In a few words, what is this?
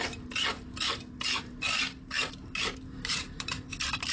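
scraping tool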